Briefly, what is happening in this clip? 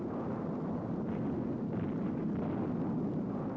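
Low, continuous rumble of a dynamite blast and the rock and dust it brings down a canyon wall.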